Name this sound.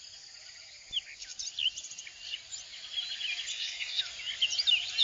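birds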